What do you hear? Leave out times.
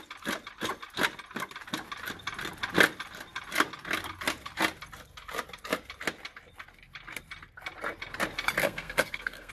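Small electric jaw crusher crushing stone.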